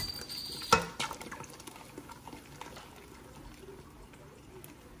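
A glass beer bottle's cap prised off with a bottle opener: a sharp click, then a second click about half a second in. Beer then pours from the bottle into a thick batter with a soft liquid sound.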